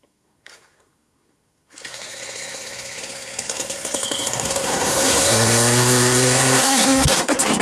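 Model airplane engine spun up with a handheld electric starter, running louder with its pitch climbing steadily for several seconds. About seven seconds in, a burst of loud clattering and banging as the engine test stand fails.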